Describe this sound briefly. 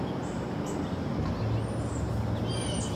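Small birds chirping here and there over a steady outdoor background hum.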